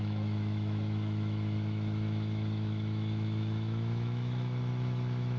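Portable fire pump engine running flat out while pumping water to the targets, a loud steady drone whose pitch rises a little about three to four seconds in and then holds.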